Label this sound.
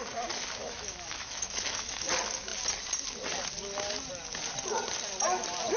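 voices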